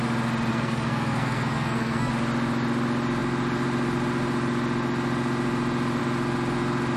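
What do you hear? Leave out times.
Mopar 440 big-block V8 running steadily while its new flat-tappet camshaft is run in, with small shifts in engine speed a few times.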